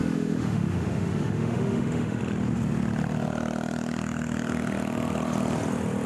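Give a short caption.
Busy road traffic passing close by: motorcycles and motorcycle tricycles, with engines rising and fading as each goes past, over a steady low rumble.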